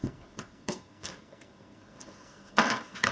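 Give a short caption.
Scissors snipping loose thread ends on a fabric bag: a few short, sharp snips.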